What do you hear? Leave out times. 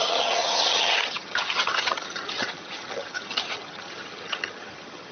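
A razor knife drawn through 3 mm Depron foam along a plastic ruler.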